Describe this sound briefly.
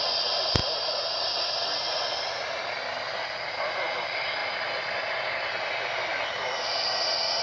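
Steady static hiss from a Midland handheld NOAA weather radio's speaker, its signal weak and noisy.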